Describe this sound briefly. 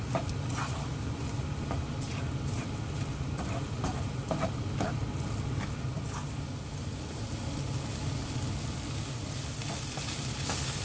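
Fried rice sizzling in a pan as a wooden spatula stirs it and scrapes and taps against the pan, over a steady low hum.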